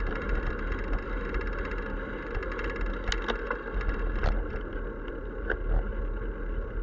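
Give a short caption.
Steady rush of riding noise picked up by a camera on a moving bicycle, with a dozen or so sharp clicks and knocks scattered through it.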